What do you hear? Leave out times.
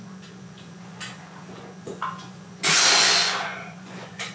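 A man breathes hard under a loaded barbell through a set of seated good mornings.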